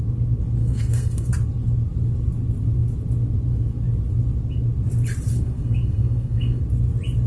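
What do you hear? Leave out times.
A steady low hum throughout, with faint high chirps in short runs of four to six, several times over. A few brief soft scratchy clicks come between them.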